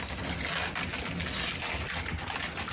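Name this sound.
foil wrapper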